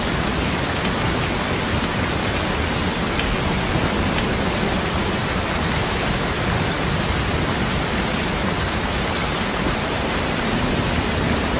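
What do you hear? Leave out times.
Heavy rain pouring steadily onto a flooded street, a dense, even hiss of water striking standing water.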